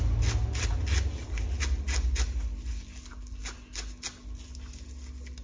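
Kitchen knife slicing through a tightly rolled bundle of pumpkin leaves held in the hand, a short crisp cut about three times a second. A low rumble underneath fades about halfway.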